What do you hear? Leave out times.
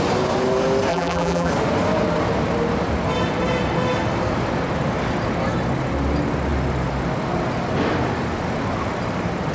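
Steady road traffic and idling vehicle engines.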